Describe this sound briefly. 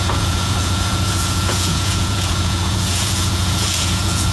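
A few light knocks and clicks as a bare replacement car door is carried and held up against the body for a test fit, over a steady low hum.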